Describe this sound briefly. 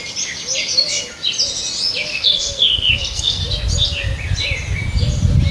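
Many small songbirds chirping and singing together in a busy morning chorus.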